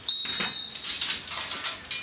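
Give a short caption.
Footballers shouting and calling across an open pitch.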